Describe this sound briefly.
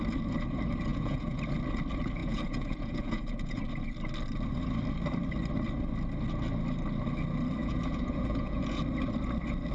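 ATV engine running steadily under way, heard from a camera mounted on the quad's handlebars.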